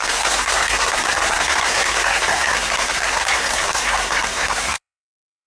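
Audience applauding: a dense patter of many hand claps that cuts off abruptly about four and a half seconds in.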